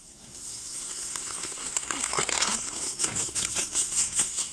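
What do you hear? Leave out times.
Plastic semolina packet crinkling as it is handled.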